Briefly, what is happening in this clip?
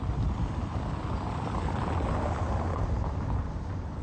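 A motor vehicle passing on the street.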